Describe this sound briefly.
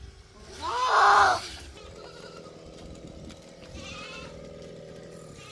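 A penned herd of goats bleating.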